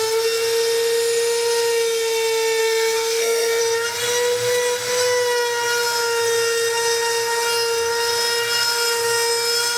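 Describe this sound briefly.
CNC router spindle cutting plywood with an end mill: a steady high whine over a rasping cutting noise.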